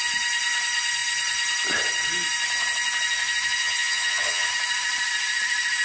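A steady high-pitched buzz made of several tones at once, unchanging throughout, with a brief faint murmur of a voice about one and a half seconds in.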